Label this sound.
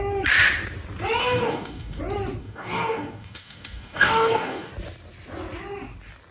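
kitten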